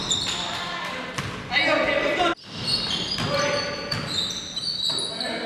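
A basketball dribbled and bouncing on a hardwood gym floor, with sharp repeated impacts and many short high squeaks from sneakers, all echoing in a large gym. The sound drops out briefly a little under two and a half seconds in.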